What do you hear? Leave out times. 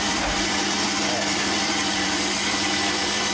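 Kenwood kMix stand mixer's motor running steadily at low speed, its dough hook turning a dry, crumbly naan dough in the steel bowl.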